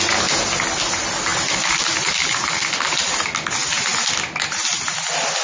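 Aerosol spray paint can hissing as yellow paint is sprayed in a long steady burst, with a short break about four and a half seconds in.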